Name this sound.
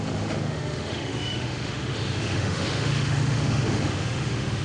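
engine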